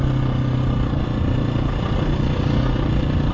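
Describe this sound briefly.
Onboard sound of a KTM 350 EXC-F four-stroke single-cylinder dirt bike running along a trail.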